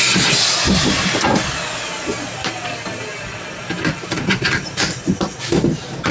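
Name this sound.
cordless drill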